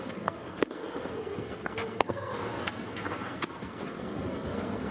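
Tennis ball struck back and forth by rackets in a rally: three sharp strikes about a second and a half apart, with fainter ticks between, over a steady arena hum.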